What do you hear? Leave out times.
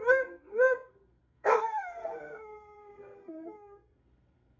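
Basset hound howling in about four bouts of wavering, pitch-bending howls with short pauses between them, some bouts ending in a long held note that fades.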